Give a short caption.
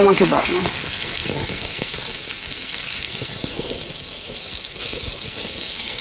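Chopped onion frying in oil in a non-stick wok, sizzling steadily while a spatula stirs and scrapes it around the pan.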